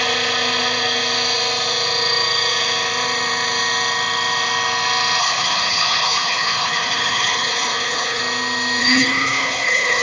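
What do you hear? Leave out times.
Align T-Rex 600 radio-controlled helicopter whining at a steady pitch.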